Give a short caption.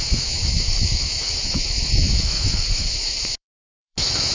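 A steady, high-pitched insect chorus with low wind rumble on the microphone.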